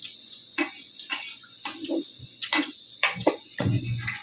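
Puff puff (kaimati) dough balls deep-frying in hot oil in an aluminium pot, with irregular crackling and popping. A metal slotted spoon is turning them in the oil.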